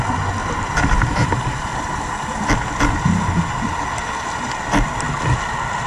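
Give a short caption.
Muffled underwater rushing and rumbling picked up through a housed camera resting on the seabed.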